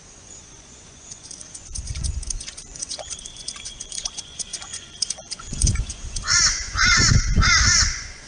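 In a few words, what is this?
crow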